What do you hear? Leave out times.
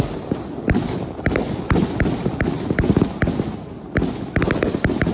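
Consumer firework barrage going off in rapid succession.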